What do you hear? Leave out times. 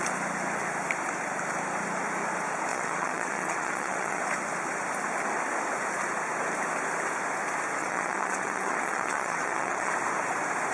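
Steady rushing noise of wind buffeting the bicycle-mounted camera's microphone, mixed with the wash of the bicycle's tyres running through floodwater.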